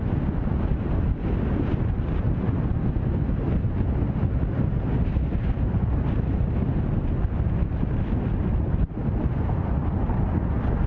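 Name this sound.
wind noise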